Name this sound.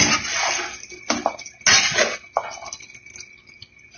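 wok stirring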